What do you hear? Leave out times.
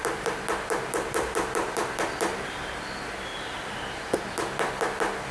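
A finger tapping on the hard carbon-fibre shank plate of a Nike Foamposite Pro sneaker.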